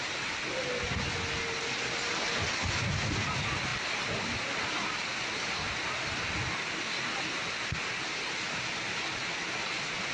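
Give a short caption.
Heavy rain with hail pelting down: a steady dense hiss with scattered low thumps.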